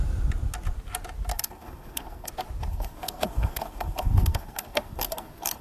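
A Phillips screwdriver driving a coarse-threaded screw into the back of a DishPro Plus LNBF, giving a run of quick, irregular clicks, several a second.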